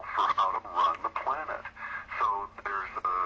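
Speech only: a person talking continuously, with the narrow sound of a radio broadcast.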